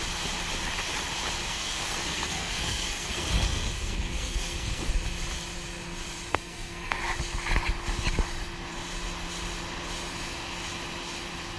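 An engine droning steadily over low wind rumble on the microphone, with a few faint knocks near the middle.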